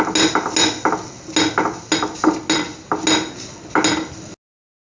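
Spatula scraping and clacking against the pan while a beef, scrambled egg and potato stir fry is stirred, a sharp knock roughly twice a second. The sound cuts off suddenly about four seconds in.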